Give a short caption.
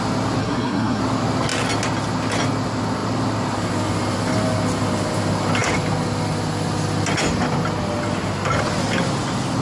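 Komatsu PC210 hydraulic excavator's diesel engine running steadily as it digs, with sharp knocks and clanks of the bucket striking soil and stones scattered throughout.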